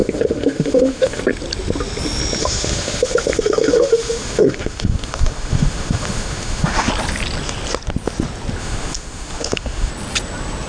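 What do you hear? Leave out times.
Shallow seawater sloshing and gurgling against a camera held at the surface, with scattered splashes and droplet clicks.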